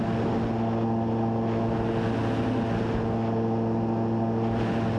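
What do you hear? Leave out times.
Airboat engine and propeller running at speed.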